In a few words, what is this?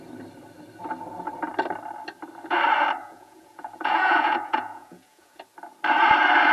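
soapbox cart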